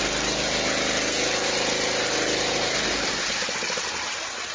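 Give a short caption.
Engine-driven water pump running while a hose nozzle sprays a jet of water into a plastic tank, a steady engine note under the splashing.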